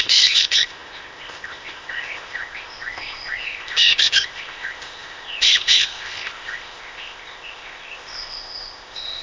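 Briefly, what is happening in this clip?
Orange-fronted parakeets (Eupsittula canicularis) giving harsh, screeching calls.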